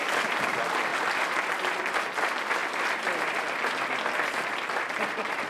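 Audience applauding: many hands clapping in a steady, dense run that eases slightly near the end.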